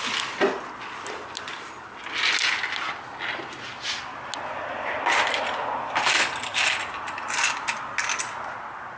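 Scattered clicks and rattles of a plastic assortment box of automotive blade fuses being handled and opened, the small fuses shifting inside.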